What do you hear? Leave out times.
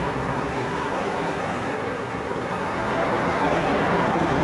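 Road traffic.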